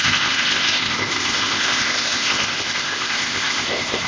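Polaris 500 single-cylinder four-stroke ATV engine idling steadily on full choke while it warms up. With the choke off it dies, which the owner puts down to worn parts leaving too little vacuum to open the CV carburetor.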